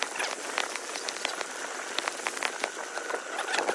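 Bicycle rolling over brick paving: a steady hiss of tyre and road noise, with many small irregular rattles and clicks from the bike jolting over the bricks.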